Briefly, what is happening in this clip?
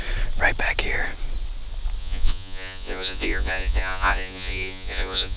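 Two people whispering, soft speech that the recogniser did not catch.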